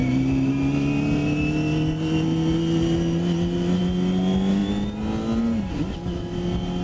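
Yamaha ZeaL's 250cc inline-four engine pulling in one gear, its pitch rising steadily for about six seconds, then dropping suddenly at a gear change and running steady at lower revs.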